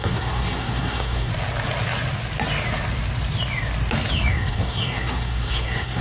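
Spatula knocking and scraping against a nonstick pan as noodles are tossed: a few sharp isolated clicks over a low steady hum. Between about three and a half and five and a half seconds in there is a run of short falling chirps.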